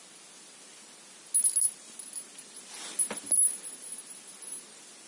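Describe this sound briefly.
Small bell on a feather wand cat toy jingling in three short bursts as the toy is jerked about.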